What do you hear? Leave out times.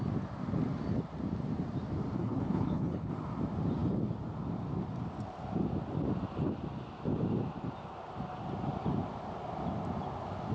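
Wind buffeting the microphone: a loud, gusting low rumble that surges and dips throughout.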